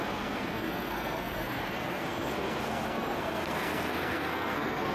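Steady rushing noise of heavy Atlantic surf breaking along the shore, even throughout and a little louder near the end.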